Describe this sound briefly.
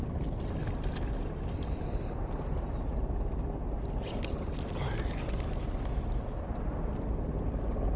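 Steady low rumble of wind buffeting a GoPro's microphone.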